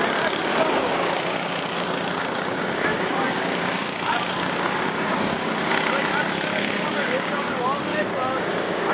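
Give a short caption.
Small go-kart engines buzzing steadily as several karts lap the track, one driving close past, with indistinct voices talking in the background.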